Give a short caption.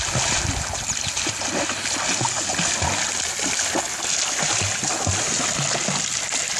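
Two children swimming with arm strokes, splashing the water in many small splashes one after another.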